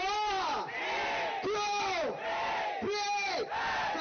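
Voices shouting together in unison, a drawn-out call that rises and falls in pitch, repeated about every three-quarters of a second.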